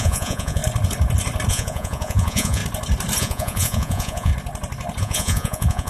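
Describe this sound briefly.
Eicher tractor's diesel engine running hard under full load, pulling a 9-foot rotavator through dry soil, with a fast low thudding and the rotavator's blades churning the ground.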